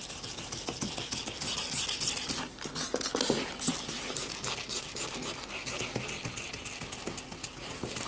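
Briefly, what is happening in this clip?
1000-grit wet sandpaper scrubbing back and forth on a plastic headlight lens, a steady rasping scratch as it cuts off the oxidised, hazed outer layer.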